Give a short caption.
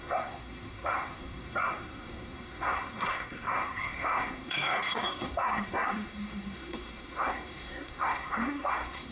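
A dog barking repeatedly in short bursts, with a metal ladle clinking and scraping in a wok.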